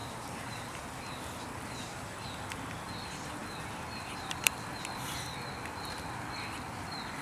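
Steady hiss of rain falling on a wet yard and standing floodwater, with a high, short chirp repeating about three times a second. One sharp click about four and a half seconds in.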